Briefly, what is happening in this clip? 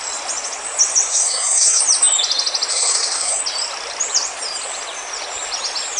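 Many songbirds chirping and singing together: high, overlapping chirps and fast trills of rapidly repeated notes with no pause, over a steady background hiss.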